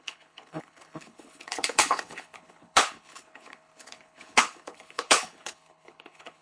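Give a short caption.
Laminate flooring planks being handled and laid, giving sharp hard clacks and knocks as they are set down and their edges fitted together, about seven, irregularly spaced. A faint steady hum lies underneath.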